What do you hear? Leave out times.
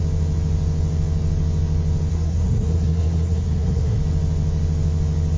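Steady low electrical hum, a buzz made of evenly spaced tones that holds unchanged, with faint hiss.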